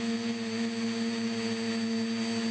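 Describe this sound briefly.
RC quadcopter's motors and propellers humming steadily, heard close from a camera mounted on the craft.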